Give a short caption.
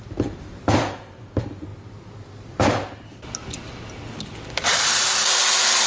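Cordless battery drill boring a small port hole into the cast iron cylinder wall of a refrigeration compressor. After a few knocks.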